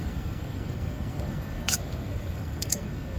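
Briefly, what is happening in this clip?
Soup mix pattering softly out of a packet into a stainless steel camp pot.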